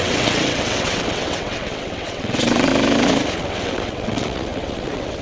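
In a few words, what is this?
dirt bike engine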